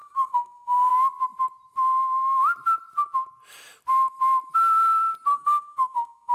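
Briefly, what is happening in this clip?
A simple tune whistled, held mostly on one note with brief hops up a step or two and back, broken by short sharp clicks between the notes.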